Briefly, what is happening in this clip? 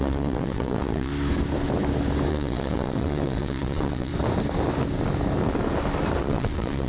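A small motorboat's engine runs steadily with an unchanging hum as the boat travels. Wind buffets the microphone over it.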